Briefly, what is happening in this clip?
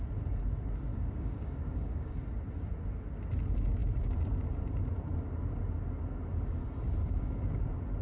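Steady low rumble of road and engine noise inside a moving car's cabin, with a few faint rustles.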